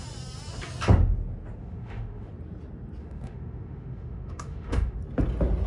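A bathroom door with a bar handle being handled and opened: a few sharp clicks, then two heavy thumps near the end. A louder thump comes about half a second in.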